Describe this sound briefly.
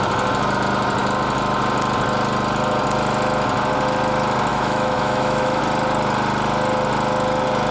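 Tigmax TH2900DX portable generator's GX160-type single-cylinder four-stroke gasoline engine running steadily just after a recoil pull-start. The generator is producing no electrical output: its voltmeter does not move.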